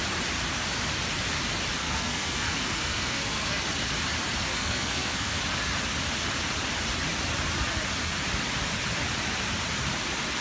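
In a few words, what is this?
waterfall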